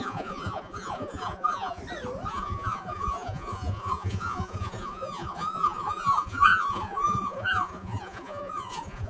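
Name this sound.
puppy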